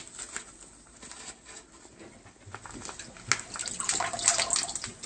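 Wet plant roots being worked by hand through the neck of a glass vase: scattered small clicks and wet crackling rustles, busier and louder in the last two seconds.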